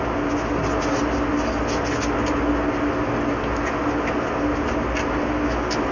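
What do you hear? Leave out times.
Plastic reflector sheet of a TV's LED backlight being handled and pressed into place over the LED strips in the metal back tray: scattered light clicks and taps, about a dozen, over a steady background hum.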